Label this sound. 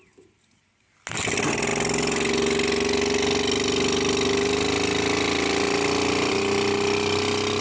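outboard motor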